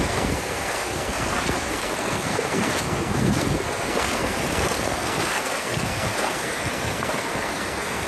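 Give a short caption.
Small waves washing in over shallow water at the shore, rising and falling in slow swells, with wind rumbling on the microphone.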